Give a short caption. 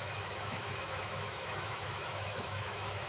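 Steady hiss with a low hum from kitchen equipment running.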